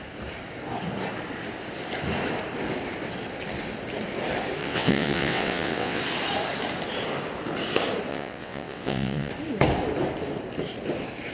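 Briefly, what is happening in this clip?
Ice hockey play in an echoing indoor rink: skate blades scraping and hissing on the ice, with several sharp cracks of sticks and puck.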